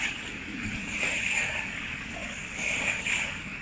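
Low, steady rumble of a distant SpaceX rocket climbing after launch, rough and crackly, with a higher hiss that swells twice.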